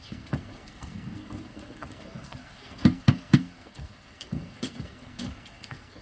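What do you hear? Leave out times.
Wooden pestle pounding into a steel jug: dull knocks in quick runs of three or four, with lighter strokes between.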